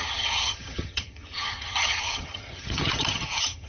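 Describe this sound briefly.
A plastic slicker brush drawn through a short-haired cat's fur.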